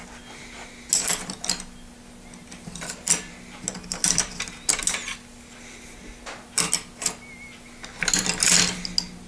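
Drawing tools and pencils being rummaged through and set down: scattered light clicks and clatters, about six of them, the loudest near the end, over a faint steady hum.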